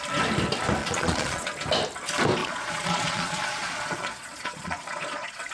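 Toilet tank water rushing and splashing as a newly replaced fill valve runs and the tank flushes and refills, with a faint steady hiss from the valve under the water noise.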